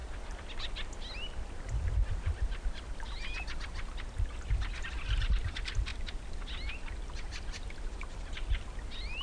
Wladyslawowo, Chlapowski alley, birds
birds chirping in a Chalpowski alley nature reserve
January 2012